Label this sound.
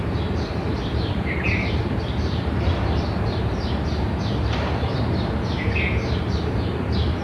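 bird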